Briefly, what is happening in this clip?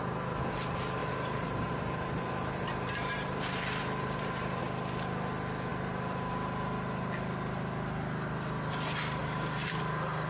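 An engine running steadily.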